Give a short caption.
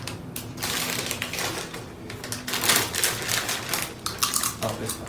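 Foil snack bag of cassava chips being torn open and rustled.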